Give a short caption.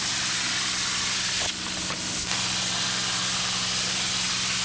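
Plasma cutter cutting steel plate along a straightedge: a loud, steady hiss.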